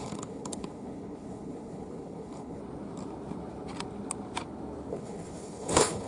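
Light handling noises from work on a breadboard radio: a few small clicks and taps scattered over quiet room tone, with a short louder rustle about five and a half seconds in.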